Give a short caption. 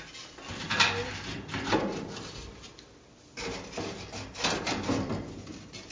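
Irregular knocks, clunks and scrapes as a metal fireplace firebox is handled and fitted into its wooden mantel.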